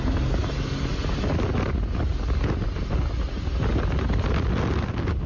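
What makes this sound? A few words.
UTV engine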